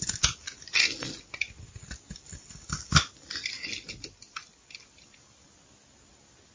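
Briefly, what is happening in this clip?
Utility knife blade cutting through a grid-scored bar of dry soap, the small soap cubes crunching and crackling as they break off.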